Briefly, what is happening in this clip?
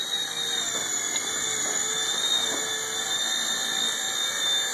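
Blade mSR X micro RC helicopter's small electric motors and rotors whining steadily in flight, the pitch wavering slightly as the throttle changes.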